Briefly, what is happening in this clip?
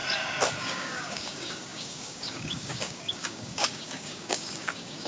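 Outdoor ambience.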